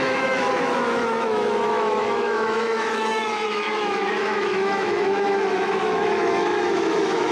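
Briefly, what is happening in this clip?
A pack of Formula 500 speedway cars racing on a dirt oval, engines running at high revs, the pitch rising and falling as they power down the straights and lift for the turns.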